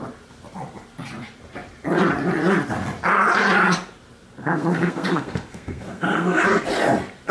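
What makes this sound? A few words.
dog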